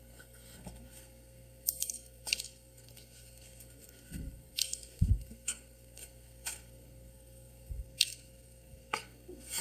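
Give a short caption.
A folded sheet of paper being handled by fingers: scattered short crinkles and rustles as it is pressed and shifted.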